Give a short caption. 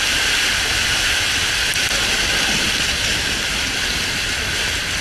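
A vehicle's tyre churning through muddy water and slush, throwing spray against the wheel and fender: a steady rushing splash.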